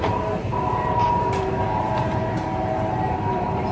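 Steady rumbling restaurant din with a held chord of steady tones that comes in about half a second in and fades near the end, and a few light clicks of plates.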